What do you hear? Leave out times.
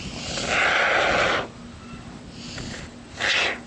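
Can of spray foam sealant dispensing in hissing spurts.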